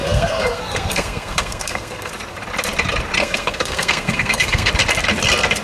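Powered CargoMaster stairclimber carrying a fridge: its motor gives a short rising-then-falling whine near the start, amid a run of clicks and clunks from the machine and its load on concrete steps and paving.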